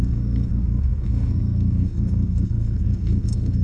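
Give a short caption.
Turbocharged VQ35DE V6 of an Infiniti G35 coupe heard from inside the cabin, running at low revs with a steady deep drone as the car creeps along. Light clicks and rattles come through on top.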